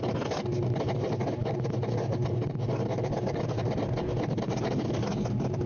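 Steady low mechanical drone, an even engine-like hum with no breaks or changes in pitch.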